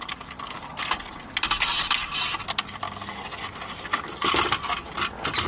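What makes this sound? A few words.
dashboard trim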